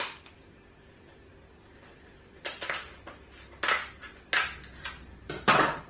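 Kitchen scissors cutting through the shell of a boiled lobster tail: a series of six or seven sharp, crunchy snips and cracks, the loudest just after the start and near six seconds in.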